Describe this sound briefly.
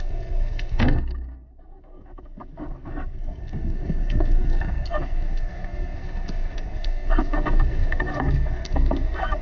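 Underwater audio through a camera housing on a band-powered speargun: low rumbling water movement and scattered crackling clicks.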